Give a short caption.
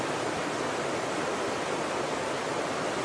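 Loud, steady rushing of water, an even hiss with no swells or breaks.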